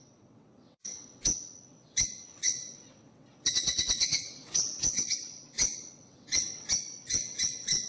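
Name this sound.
lovebird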